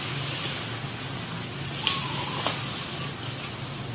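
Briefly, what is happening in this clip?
A bird calling in the background.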